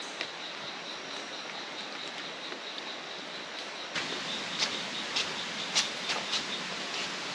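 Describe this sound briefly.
Rainforest ambience.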